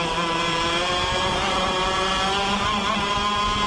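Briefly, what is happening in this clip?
IAME Leopard 125cc two-stroke kart engine at full throttle.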